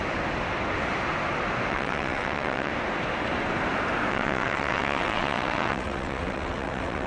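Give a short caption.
Steady rushing of water along the hull and in the wake of a large car carrier as it passes. The sound swells a little.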